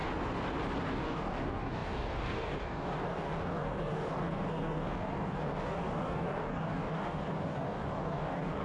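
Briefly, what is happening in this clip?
Steady drone of a large car ferry's machinery heard on the open deck at sea, with wind on the microphone.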